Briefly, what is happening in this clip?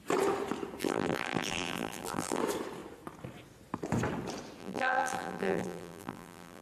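Tennis rally on an indoor court.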